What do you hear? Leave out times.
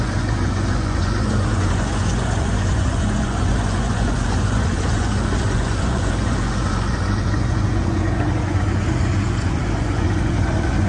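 Boat motor running steadily at an even speed: a constant low hum that holds level with no revving or pauses.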